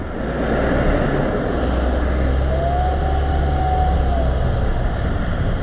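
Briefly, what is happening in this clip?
Car driving on a road.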